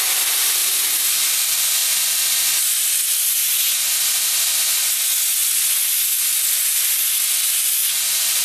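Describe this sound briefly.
Belt grinder running with a steel hammer head held against the abrasive belt, grinding it to its final shape: a steady hiss with a faint motor whine underneath.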